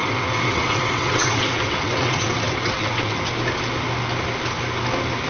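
Stand mixer running steadily on low speed, a constant motor hum under the churning of cheesecake batter as heavy whipping cream is poured in, with a few faint clicks.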